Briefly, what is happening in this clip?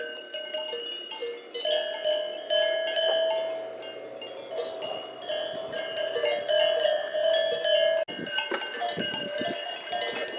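Many cowbells clanking irregularly, several bells of different pitch ringing over one another.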